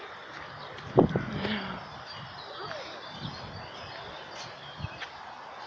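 Open-air background with faint bird chirps, broken by a single sharp thump a little over half a second in.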